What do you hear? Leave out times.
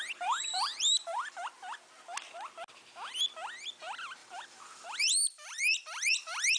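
Guinea pigs wheeking.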